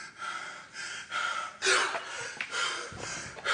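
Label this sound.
breathing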